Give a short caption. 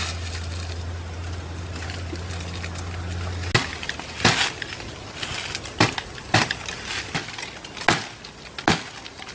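Sharp chops of a blade into bamboo stems.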